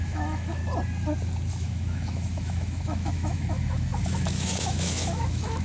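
Domestic hens clucking softly while they peck at feed, over a steady low hum, with a brief rustle about four seconds in.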